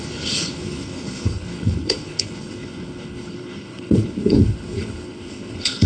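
Steel pin gauge clicking and knocking against the steel of a tool post as it is worked into a bore to check the fit. Two sharp clicks about two seconds in, a louder knock with a short rattle about four seconds in, and two more clicks near the end.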